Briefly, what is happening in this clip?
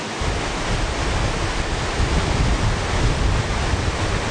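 Valley stream rushing.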